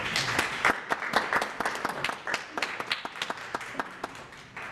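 Audience applauding: dense clapping that thins out and fades away over the few seconds.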